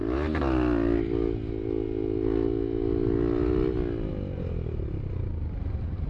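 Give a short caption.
Honda Bros 150 single-cylinder four-stroke engine revving as the motorcycle rides a wheelie.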